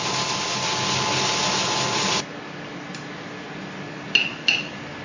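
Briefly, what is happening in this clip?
Noodles, shrimp and vegetables sizzling in a hot pan, a steady hiss with a faint hum, tossed with chopsticks.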